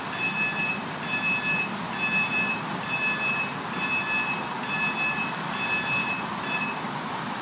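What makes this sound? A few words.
level crossing alarm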